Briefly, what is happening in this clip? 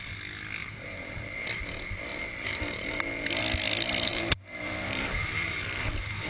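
Motocross dirt bike engine heard from onboard, revving up and dropping again and again as the rider works the throttle and gears around the track.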